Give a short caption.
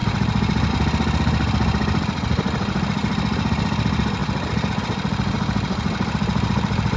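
Vintage British single-cylinder motorcycle engine running.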